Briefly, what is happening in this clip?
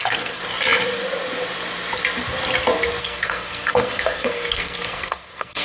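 Wooden spoon stirring and scooping cooked lentils in their broth in a stainless steel pot: wet sloshing with many light knocks of the spoon against the pot.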